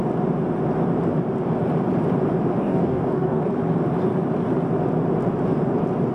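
Steady cabin noise inside an Airbus A300-600R airliner in flight: its jet engines and the air rushing past the fuselage make an even, unbroken rush.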